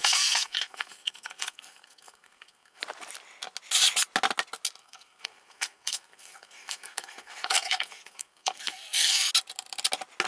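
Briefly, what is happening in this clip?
Metal hinges, screws and wood pieces being handled on a plywood workbench.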